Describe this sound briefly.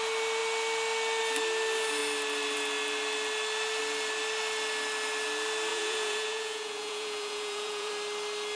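Table-mounted Mastercraft router running at a steady high whine while its pattern bit cuts a wooden hammer-handle blank fed along a template jig, with the rasp of the cut over the motor.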